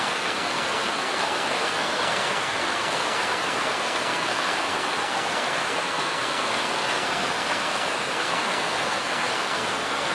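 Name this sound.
stream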